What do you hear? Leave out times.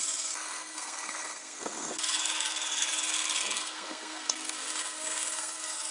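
Band saw running and cutting curves through a thick wooden board: a steady machine hum under the rasp of the blade in the wood, broken by a few very short dropouts.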